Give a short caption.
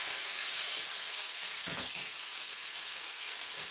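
Tomato slices sizzling in a little hot oil in a frying pan, a steady hiss that eases slightly.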